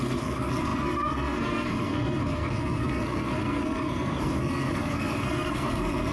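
Breaded vegetable cutlets sizzling steadily as they deep-fry in hot oil in a kadai.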